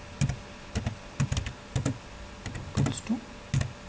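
Computer keyboard being typed on, irregular key clicks.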